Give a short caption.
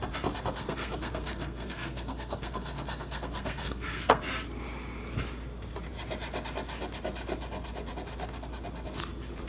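Sandpaper scrubbing back and forth on the steel slide of a Taurus 709 Slim pistol, in quick scratchy strokes, stripping off the black finish to bare metal.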